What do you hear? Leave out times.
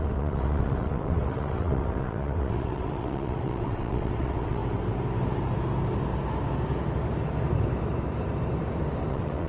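Renault Super 5 GT Turbo's turbocharged 1.4-litre four-cylinder engine running as the car is driven, its note shifting as the revs change.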